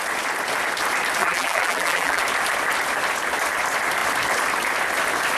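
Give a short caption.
Audience applauding: a steady round of clapping from many people that starts suddenly and holds at an even level.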